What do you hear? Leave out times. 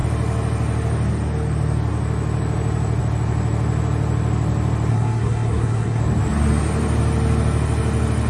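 Mobile car-shell baler's hydraulic power unit running steadily.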